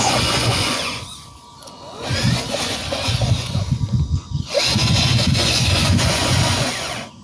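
Small electric motor and gearbox of an RC dump truck running in three bursts, with two short pauses, as the truck drives over loose dirt.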